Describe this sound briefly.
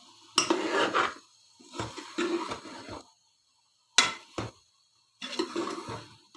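Steel ladle stirring and scraping cauliflower and chicken in masala around a metal pot while it is fried, in about a dozen separate strokes.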